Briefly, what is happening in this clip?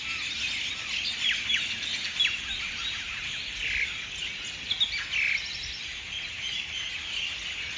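Birds chirping and calling in a dense, continuous chatter, with a few louder single calls standing out now and then.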